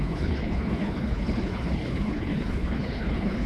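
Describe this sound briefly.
Distant jet airliner engines on the takeoff roll, a steady low rumble that holds at an even level.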